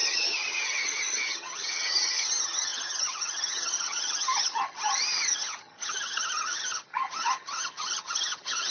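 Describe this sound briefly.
Electric motor and drivetrain of an Axial SCX10 Honcho RC truck whining as it is driven through deep mud, the high whine rising and falling in pitch with the throttle. It cuts out briefly several times.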